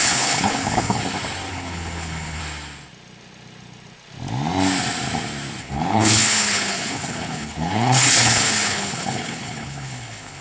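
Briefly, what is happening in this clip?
Hyundai Elantra N's turbocharged 2.0-litre four-cylinder, heard from inside the cabin. It falls in pitch as the car slows.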